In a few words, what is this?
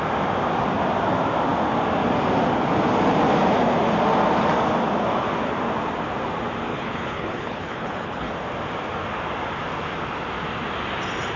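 jet airliner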